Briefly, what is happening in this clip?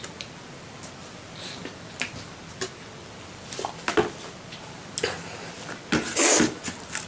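Close-miked mukbang eating and drinking sounds: soft scattered mouth and finger clicks while drinking from a plastic water bottle and mixing rice by hand.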